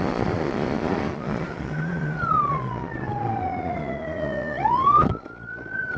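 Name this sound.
police siren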